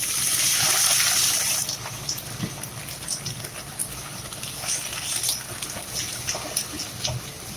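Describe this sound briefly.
Sliced luffa sizzling in a hot nonstick frying pan.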